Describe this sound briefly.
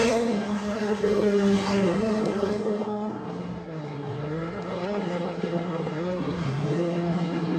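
A small field of stock cars racing on a dirt oval, their engines running hard under throttle.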